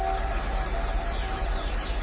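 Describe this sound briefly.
Distant approaching train hauled by twin ALCo diesel locomotives: a steady low rumble.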